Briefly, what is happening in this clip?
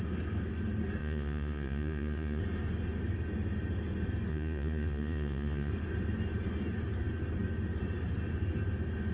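Union Pacific freight train's cars rolling steadily past a grade crossing: a continuous low rumble of wheels on rail, heard through a car's windshield.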